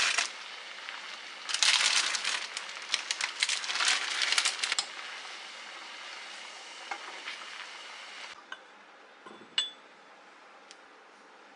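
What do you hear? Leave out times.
Plastic instant-ramen packet crinkling as dry noodles are broken and shaken into a pan of simmering rabokki sauce.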